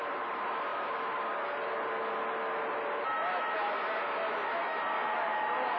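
CB radio receiver on channel 28 picking up distant skip signals: steady static hiss with faint whistling tones and weak, garbled voices under the noise.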